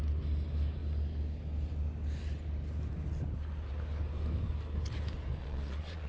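Wind buffeting the microphone: a steady low rumble with a few faint handling clicks.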